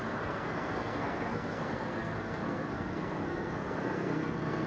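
Steady hum and rush from a KRL Commuterline electric train standing at the platform, its onboard equipment running, with a faint low hum underneath.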